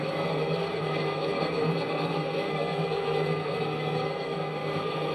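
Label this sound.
drill press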